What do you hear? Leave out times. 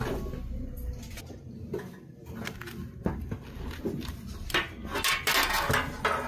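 Shoes and their tags being handled on a store shelf: scattered light knocks and rustles.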